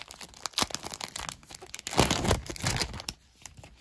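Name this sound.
plastic packaging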